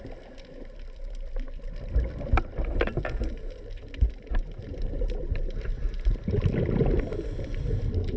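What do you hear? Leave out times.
Muffled underwater noise heard through a camera's waterproof housing.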